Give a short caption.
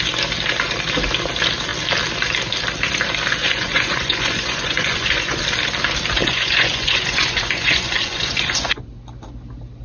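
Breadcrumb-coated pork cutlets shallow-frying in hot oil.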